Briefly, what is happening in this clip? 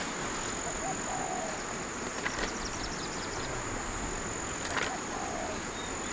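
Field ambience: a steady high-pitched insect drone with faint scattered bird chirps and a few soft clicks.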